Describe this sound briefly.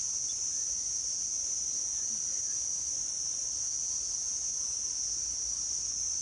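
Steady, high-pitched insect drone, like crickets calling, unbroken throughout.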